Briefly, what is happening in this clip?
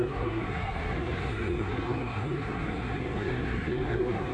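Onboard sound of a Suzuki GSX-R750 SRAD's inline-four engine at speed.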